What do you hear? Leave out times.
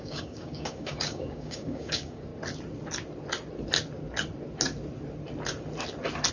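Close-miked eating by hand: chewing and mouth smacks, mixed with fingers squishing and pressing rice and egg curry on a plate, in a steady stream of small wet clicks.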